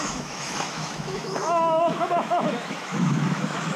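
Voices chatting beside a dirt RC track, with one drawn-out call about halfway through, over the faint running of 4WD RC buggies.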